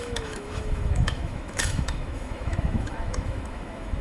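Pencils clicking and tapping against a hard plastic pencil box as they are pushed into its pencil slot, a handful of separate clicks over low handling rumble.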